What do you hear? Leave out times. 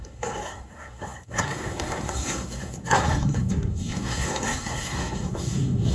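Hands untying a ribbon and handling a cardboard gift box: faint rustling and sliding, with scattered light clicks and knocks of cardboard.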